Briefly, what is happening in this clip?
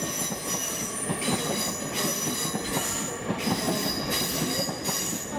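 Train moving slowly through a station: a steady rumble with repeated high-pitched metallic wheel squeals that change pitch and come and go.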